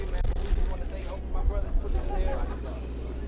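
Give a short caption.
Several people talking indistinctly at once, over a steady low rumble.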